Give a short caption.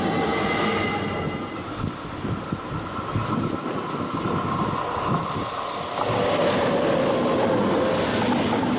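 A Siemens Desiro ML electric multiple unit approaches and passes close by. Its traction motors whine in several tones that slide in pitch over the rolling noise of its wheels on the rails.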